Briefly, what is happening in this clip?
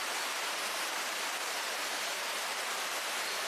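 Waterfall: water pouring and rushing in a steady, even roar of noise.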